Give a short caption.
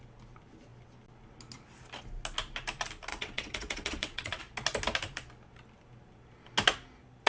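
Typing on a computer keyboard.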